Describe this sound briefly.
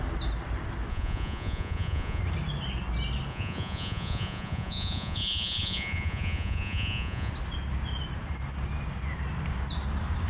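Songbirds singing in short, high trilled phrases, repeated again and again, over a steady low rumble of traffic.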